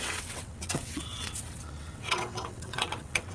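Scattered metallic clinks and rattles of a socket, socket adapters and an inch-pound torque wrench being handled on a Dana 30 axle's pinion nut, busiest in the second half.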